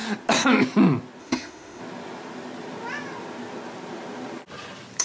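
Domestic cat meowing: one loud, bending meow about half a second in and a faint short meow around two and a half seconds in, from a cat stuck up on a high shelf that does not know how to get down. A single sharp click near the end.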